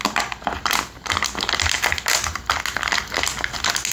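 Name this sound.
wrapper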